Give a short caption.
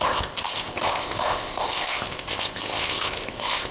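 A spoon stirring pakora batter of shredded vegetables, flour and water in a stainless steel bowl: irregular clicks and scrapes of the spoon against the metal, with wet, crunchy mixing noise.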